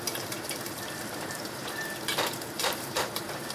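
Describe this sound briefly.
Stone pestle grinding candlenut, coriander seed, shallot and chillies against a stone mortar (cobek and ulekan), a steady rubbing and crushing.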